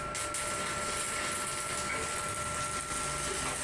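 Electric arc welding on steel reinforcing mesh: a steady crackling hiss from the welding arc.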